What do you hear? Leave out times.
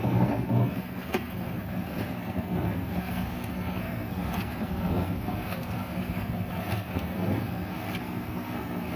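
A concrete mixer runs steadily with a low motor hum while its tipped drum turns and pours wet concrete into a loader bucket. Scattered knocks and clatters come throughout as the concrete drops out.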